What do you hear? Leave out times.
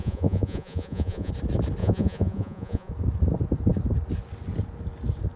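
Aerosol cleaner sprayed in three hissing bursts.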